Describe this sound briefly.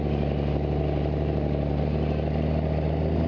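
Diesel engine of a Case IH Steiger four-wheel-drive tractor running steadily under way while towing a chisel plow.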